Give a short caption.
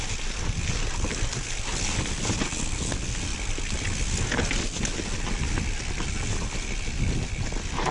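Wind buffeting the microphone of a camera on a moving mountain bike, over the continuous rumble of the tyres rolling over rough, rocky trail, with scattered knocks and rattles from the bike hitting bumps.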